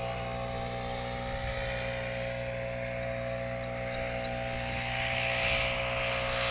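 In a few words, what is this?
droning hum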